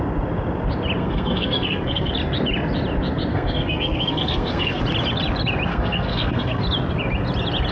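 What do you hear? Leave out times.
Birds chirping.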